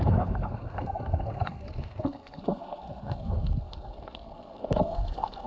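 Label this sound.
water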